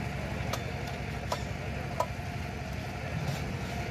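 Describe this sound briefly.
Katla carp being scaled and cut by hand on upright curved boti blades: scraping with sharp clicks at irregular intervals, over a steady low rumble.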